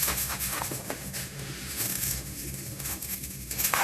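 Kittens at play with a feather wand toy: rustling and scratchy scuffling with a few light clicks as paws and claws scrabble on a laminate floor and the toy is dragged about, growing louder near the end.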